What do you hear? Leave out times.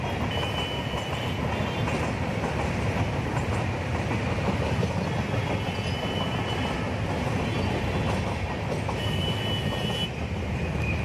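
Passenger train coaches rolling past on the rails: a loud steady rumble with clickety-clack, and a few brief high squeals.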